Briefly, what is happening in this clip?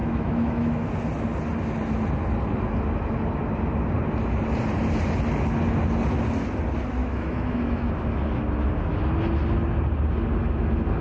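Tour catamaran under way, its engines running in a steady drone with a constant low hum, over a continuous rushing rumble of wind and water.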